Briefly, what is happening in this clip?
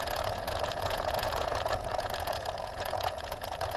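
Trek Top Fuel 9.8 mountain bike rolling fast down a gravel track: tyres on loose gravel and the bike rattling, over a steady buzz.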